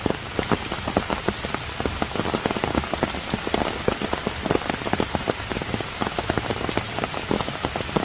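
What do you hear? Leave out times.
Heavy rain falling steadily, a dense, even spatter of drops hitting leaves and wet stone.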